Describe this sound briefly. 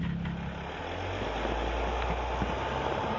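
Mercedes Sprinter van's diesel engine running while plastic traction boards are jammed under the front tyres in deep snow.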